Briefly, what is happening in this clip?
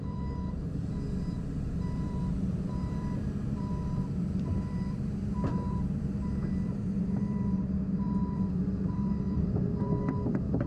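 A track-hoe excavator's travel/backup alarm beeping in a steady repeating rhythm over its diesel engine running.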